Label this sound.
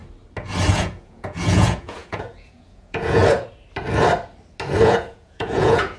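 hand file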